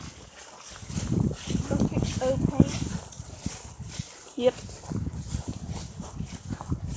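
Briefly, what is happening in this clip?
Footsteps through dry grass.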